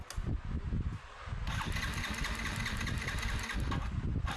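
A small motorcycle engine is cranked over with its spark plug cap held to ground. From about two seconds in, the high-voltage spark snaps across in a fast, even ticking of about four or five clicks a second. A strong, even spark like this shows that the ignition coil and ignition module are working.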